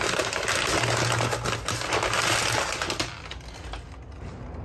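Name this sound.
wrapper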